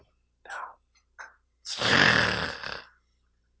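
A man's breathy vocal sounds close on a headset microphone: a few short soft breaths, then one long breathy exhale lasting about a second.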